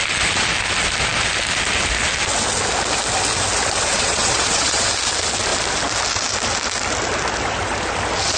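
Thick beef steak sizzling on a hot cast-iron griddle over a wood fire, a steady fine hiss with small pops. Near the end the sizzle drops for a moment as the steak is lifted off the grate, then picks up again.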